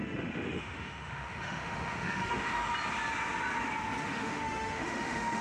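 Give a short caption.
BNSF mixed freight train approaching and passing.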